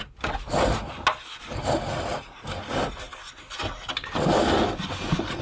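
Hard plastic toy vehicle body being handled and shifted across a tabletop: rubbing and scraping of plastic, with a few sharp plastic clicks, one about a second in.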